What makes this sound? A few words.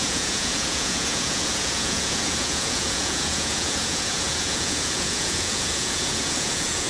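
grain auger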